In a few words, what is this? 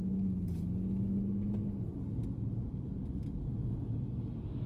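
car engine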